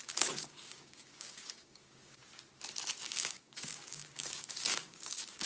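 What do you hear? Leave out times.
Cellophane shrink-wrap being peeled and pulled off a cardboard box, crinkling and crackling in irregular bursts.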